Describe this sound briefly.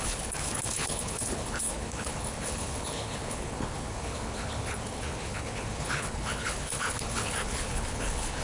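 Dogs panting.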